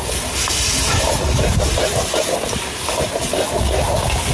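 Stir-fry hissing and sizzling in a wok over a fierce stove fire, with a low rumble from the flame that swells around the middle and again near the end.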